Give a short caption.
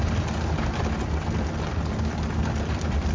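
Fishing boat's engine running steadily, a constant low drone under a steady hiss of rushing water.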